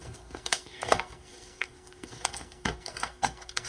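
Fingers picking and prying at the flap of a small cardboard retail box: a scatter of irregular light clicks and scrapes as it is worked open.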